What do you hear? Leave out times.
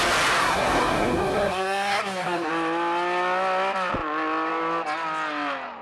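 Lancia Stratos's Ferrari Dino V6 on an open straight exhaust, launching from standstill with a very loud, distorted blast.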